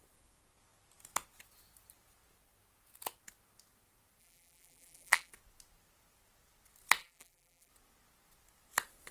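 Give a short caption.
Carving knife (kogatana) slicing into a block of paulownia wood.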